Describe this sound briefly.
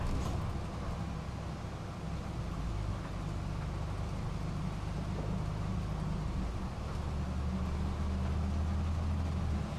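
Bus engine drone heard from inside the cabin, growing slowly louder and shifting in pitch a few times as the bus pulls along.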